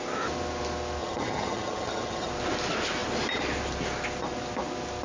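A few light metal clicks and taps as a bearing on its install tool is handled and set against the lathe headstock's bearing bore, over a steady low hum.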